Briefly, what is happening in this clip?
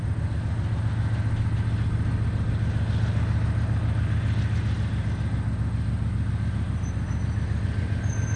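BNSF diesel locomotives passing under power.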